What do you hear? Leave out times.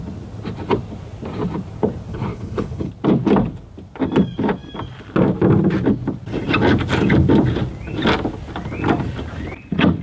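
Irregular clicks, knocks and scrapes of hand tools and bolt hardware as a wooden canoe thwart is unbolted and worked loose from the gunwales.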